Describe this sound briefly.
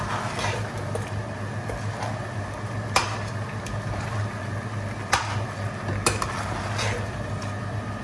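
Metal spoon stirring thick egusi soup in a stainless steel pot, scraping and knocking against the pot at irregular intervals over a steady low hum.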